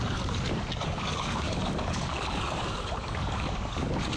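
Strong wind buffeting the microphone with choppy water slapping, and a hooked fish splashing and thrashing at the surface beside the boat.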